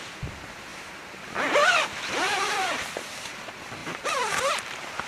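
A tent zipper pulled twice: one long pull, then a shorter one about a second later.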